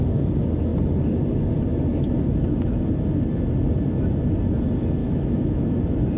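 Steady cabin drone of an Airbus airliner in flight: jet engine and airflow noise heard from inside the cabin as an even low rumble.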